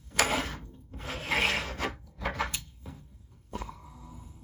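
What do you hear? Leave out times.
Wooden parts of a homemade grinder sharpening jig being handled, slid and tightened on a wooden bench: a few short rubbing and scraping sounds of wood on wood.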